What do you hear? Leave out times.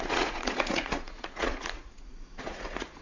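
Plastic snack bag of Taro Net seaweed snacks crinkling loudly as it is handled and opened and a hand rummages inside for a piece. The crinkling comes in bursts with brief lulls.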